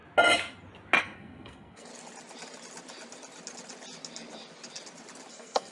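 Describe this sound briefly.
Wire whisk beating thick chocolate cake batter in a metal bowl.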